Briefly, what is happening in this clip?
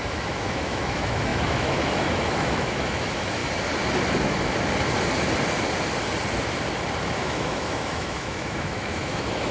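Small ocean waves breaking and washing up a flat sandy beach.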